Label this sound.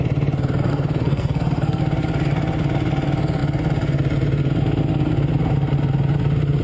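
dirt bike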